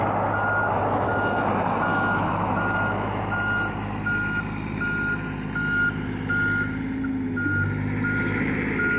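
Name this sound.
excavator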